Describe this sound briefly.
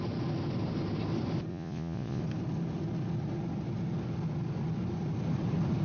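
Steady rumble of cabin noise inside a Boeing 777-300ER in flight, engine and airflow noise heard from a passenger seat.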